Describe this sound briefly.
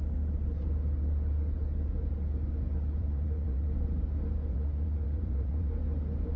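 Steady low rumble of a car driving along the road: engine and road noise with a steady hum above it, unchanging throughout.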